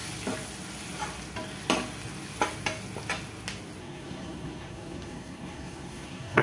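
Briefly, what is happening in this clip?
Sliced onions, garlic, green chillies and freshly added ground spices sizzling in hot oil in a pan, a steady hiss.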